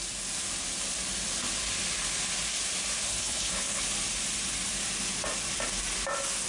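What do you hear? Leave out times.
Shredded cabbage frying in an aluminium pot: a steady sizzling hiss, with scattered clicks and scrapes of a wooden spoon stirring it against the pot.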